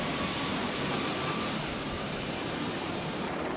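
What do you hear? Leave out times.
VH-60N Marine One helicopter running on the ground, its rotor and twin turboshaft engines making a loud, steady noise with a thin high whine on top.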